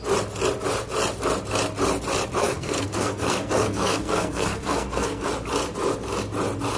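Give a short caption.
Traditional rope-pulled curd churn (bilona): a wooden churning stick is twirled back and forth in a clay pot of curd, turning against its wooden holder stroke after stroke in a steady, quick rhythm as the curd is churned into butter.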